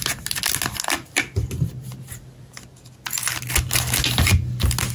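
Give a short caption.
Plastic wrapper of a baseball card pack being torn open and crinkled by hand, in two spells of sharp rustling and ripping with a short pause between them.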